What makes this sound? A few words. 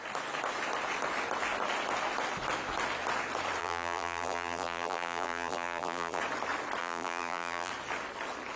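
applause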